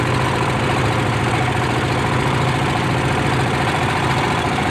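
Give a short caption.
Wooden river boat's engine running steadily underway: a constant low drone that holds unchanged throughout.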